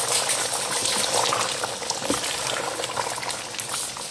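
Goat curry bubbling in the pot as the meat simmers in the spice paste, a steady dense crackle of many small pops. It cuts in abruptly just after the start.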